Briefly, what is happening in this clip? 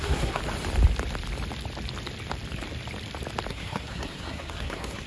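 Steady rain falling on a lake's surface, heard as an even hiss with many small drop patters.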